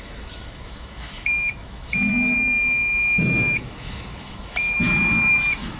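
Bosch D-tect 120 wall scanner beeping: a short beep, then a long steady beep of about a second and a half, then another beep of about a second. A sharp knock from handling the scanner comes near the end of the long beep.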